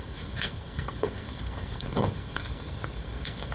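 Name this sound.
throttle trigger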